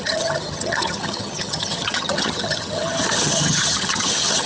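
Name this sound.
fish splashing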